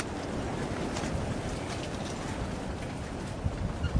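Steady outdoor rush of wind with faint footfalls of walkers on a dirt woodland path, a few light ticks over an even hiss.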